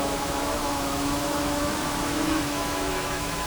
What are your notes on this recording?
Gold Cup 2020 ... 2 & 4 strokes ... Memorial Out ... dpa 4060s to Zoom H5 clipped to bag ...